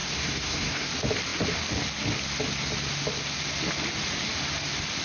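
Hot oil sizzling and crackling steadily in a large aluminium wok, with a heap of red spice paste frying on top of it. A low steady hum runs underneath.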